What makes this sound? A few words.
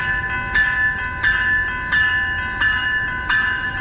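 crossing bell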